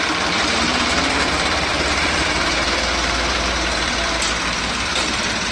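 Tractor engine running steadily with a low rumble while the rear-mounted hydraulic loader holds its filled bucket raised, with a sharp click about four and a half seconds in.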